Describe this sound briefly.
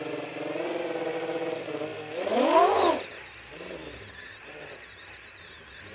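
A 10-inch FPV quadcopter's brushless motors and propellers whining, the pitch rising and falling with the throttle.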